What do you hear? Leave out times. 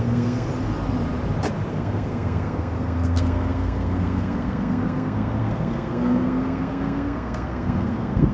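Motor vehicle engine running steadily with a low, slightly wavering hum, over road traffic noise.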